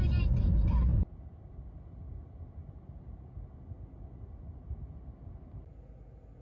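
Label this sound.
car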